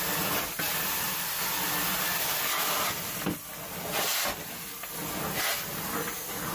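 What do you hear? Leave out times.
Carpet-cleaning extraction wand pulling water and dirt out of carpet under strong vacuum.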